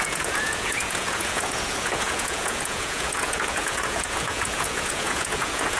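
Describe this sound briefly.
Steady rain falling on a pine forest, a dense patter of drops on the branches and undergrowth. A few short bird chirps come through now and then.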